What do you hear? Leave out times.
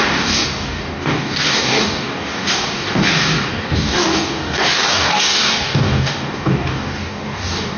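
Putty knife spreading and scraping joint compound over a taped drywall seam.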